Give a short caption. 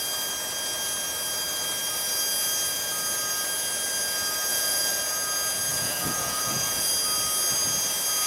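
Slow-moving rail work train's steel wheels squealing on the track.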